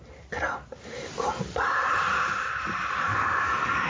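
Whispered speech into a close microphone: a few short whispered words, then a steady hiss lasting about two seconds.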